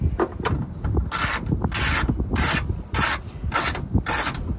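Ratchet wrench worked back and forth on a mirror mounting nut: about six short rasping strokes, roughly two a second, in the middle stretch.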